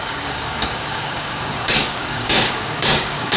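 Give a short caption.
Homemade power hammer running with a steady hum and a few metallic clicks.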